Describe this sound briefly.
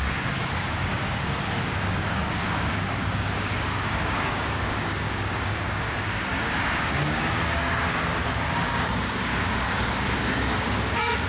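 Highway traffic: steady tyre and engine noise of cars and pickup trucks driving past.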